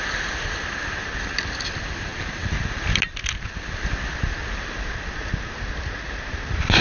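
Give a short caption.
Steady rush of river water.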